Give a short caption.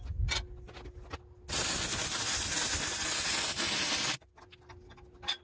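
MIG welding with a Miller Millermatic 252 on steel: the arc's hissing crackle comes in bursts that start and stop abruptly. There are a couple of short tacks first.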